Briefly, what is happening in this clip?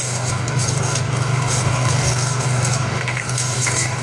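Metal utensils clinking and scraping as salad is tossed and a spatula works the hot teppanyaki griddle, with butter sizzling on the steel plate. A steady low hum is heard behind it.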